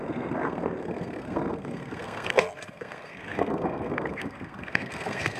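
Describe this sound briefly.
Cyclocross bike ridden hard over rough ground: continuous tyre noise with the frame and parts rattling and knocking over bumps.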